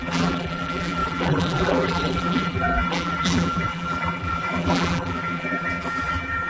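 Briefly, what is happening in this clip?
A train passing a grade crossing.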